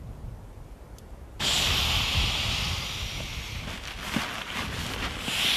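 Air rushing out of a hand-squeezed pump sack into an inflatable sleeping mat: a loud hiss that starts abruptly about one and a half seconds in and swells twice. Before it, a low rumble of wind on the microphone.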